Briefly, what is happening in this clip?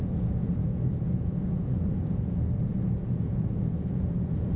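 Steady low drone in the passenger cabin of a Boeing Jetfoil high-speed ferry cruising, from its gas-turbine engines and water jets.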